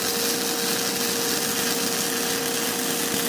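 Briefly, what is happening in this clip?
Electric arc welder tack-welding the cut steel axle tube back together.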